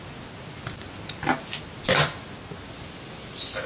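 Scissors snipping the edges of a small folded paper booklet: a few light clicks, then one louder snip about halfway through, and a short brushing noise near the end.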